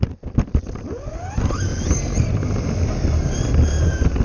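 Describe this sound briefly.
Kyosho Mini-Z RC car's small electric motor and drivetrain whining, rising and falling in pitch with the throttle, heard from a camera riding on the car over a steady low rumble of wheels and wind.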